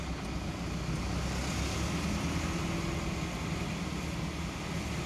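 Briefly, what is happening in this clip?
Steady engine and road noise of a vehicle driving along a street, heard from on board.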